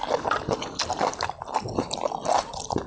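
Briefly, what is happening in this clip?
Close-up eating sounds: wet chewing and biting into boiled pork trotter skin and gristle, a quick run of clicks and crunches.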